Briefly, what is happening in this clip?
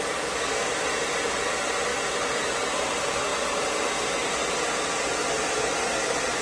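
Handheld hair dryer running continuously, a steady rush of blown air with a constant hum.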